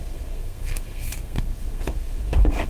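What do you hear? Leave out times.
Hands opening a white cardboard trading-card box and sliding out the foil-wrapped pack inside: quick cardboard scrapes and taps.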